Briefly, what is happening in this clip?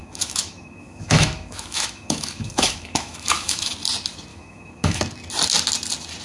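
Potatoes being dropped one by one into a plastic punnet sitting on a weighing scale: a series of knocks and thunks.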